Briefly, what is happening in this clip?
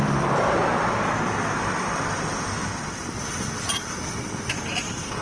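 Kerosene pressure camping stove burning with a loud rushing noise as vaporized kerosene comes out of the burner, the level swelling and fading slowly. The alcohol preheat is still burning, so the stove cannot reach its proper combustion and burns in an uneven, half-way manner.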